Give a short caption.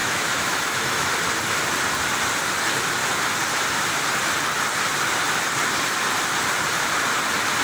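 Steady rain falling in a thunderstorm, an even hiss that does not change.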